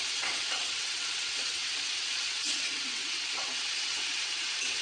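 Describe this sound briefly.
Grated bottle gourd (lauki) frying in desi ghee in a pan, with a steady sizzle and a few light scrapes of the stirring spoon.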